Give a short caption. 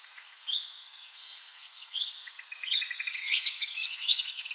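Birdsong: small birds chirping and trilling in quick, high phrases.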